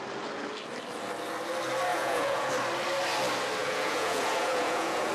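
Several late model race cars' engines running together on the track, the sound growing louder about one and a half seconds in.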